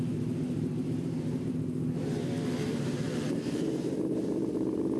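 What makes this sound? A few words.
motorcycle engine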